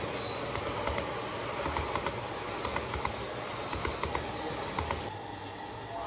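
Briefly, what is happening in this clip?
G scale model freight train rolling past, its wheels clicking irregularly over rail joints above a steady low hum.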